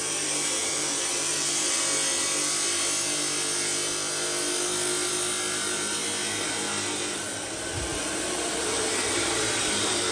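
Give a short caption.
Abrasive chop saw cutting through a thick steel bar: a steady, loud grinding whine of the cut-off wheel on metal over the saw's motor.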